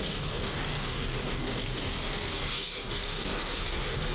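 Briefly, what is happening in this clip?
Boat engine running steadily under a loud rush of wind and water, with a low hum beneath it.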